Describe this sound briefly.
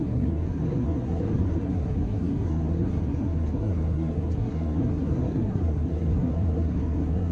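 Airbus A320 cabin noise in flight: the jet engines and rushing air make a loud, steady, deep drone with a constant low hum, heard inside the cabin.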